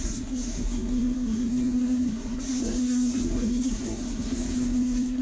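Boat's outboard motor running steadily at low trolling speed, a constant low hum.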